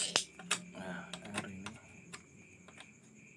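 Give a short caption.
Spring-loaded desoldering pump (solder sucker) snapping as it fires and is re-cocked while a soldering iron melts the joint, desoldering a safety resistor from a TV circuit board.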